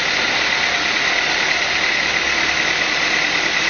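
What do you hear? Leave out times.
Band sawmill running steadily with its blade sawing through a teak log, a dense machine noise with a steady high-pitched whine through it.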